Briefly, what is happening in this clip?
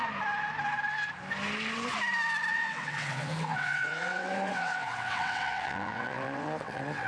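Drift car's engine revving up and down as its rear tyres squeal in a long sideways slide.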